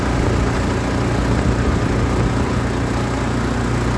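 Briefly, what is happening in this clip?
Swamprunner longtail mud motor on a jon boat running steadily while the boat is under way. The engine note shifts pitch a couple of times as the throttle changes.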